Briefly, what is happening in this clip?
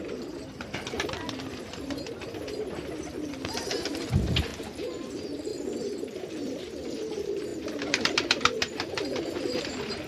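A flock of domestic pigeons cooing continuously, many overlapping voices.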